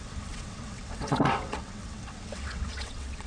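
Water dripping and splashing as chunks of buffalo leg bone are rinsed by hand in an aluminium bowl, with scattered small clicks and one louder knock a little under one and a half seconds in.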